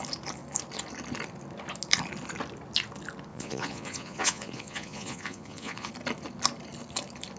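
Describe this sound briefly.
Close-miked eating of sauced ramyeon noodles with pork belly.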